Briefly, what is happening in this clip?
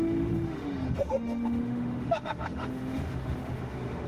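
A Toyota Mark II (JZX100) straight-six engine pulling under acceleration, heard from inside the cabin.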